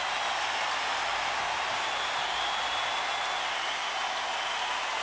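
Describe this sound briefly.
Large concert-hall audience applauding steadily, with a few faint thin tones over the clapping.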